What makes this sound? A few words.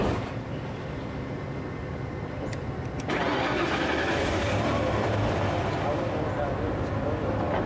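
engine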